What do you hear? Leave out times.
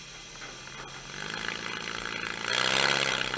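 Demolition derby car's engine, heard close up from its hood, revving hard and easing off as the car drives around the arena.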